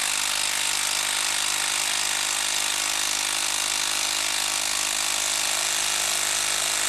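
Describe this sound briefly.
Makita 12-volt brushed cordless impact driver hammering without a break as it drives a 10-inch TimberLOK screw down into a log under heavy load.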